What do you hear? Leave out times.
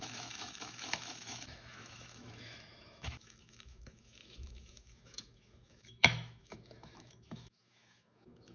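Thick cookie dough being worked and scraped in a glass bowl.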